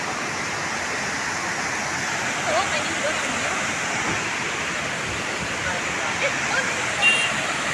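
Multi-tiered cascading waterfall and fast white-water river rushing steadily: a strong current. Faint voices are heard under it now and then.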